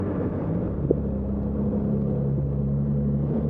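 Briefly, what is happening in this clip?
Street traffic heard from a moving bicycle: a steady rumble of road and wind noise.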